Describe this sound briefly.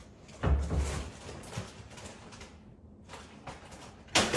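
Kitchen cabinet door knocking and banging against its frame.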